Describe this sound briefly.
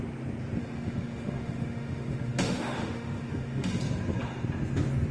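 Metal pans knocking and scraping against a stainless tilting braising pan while meat is scooped out, several sharp clanks.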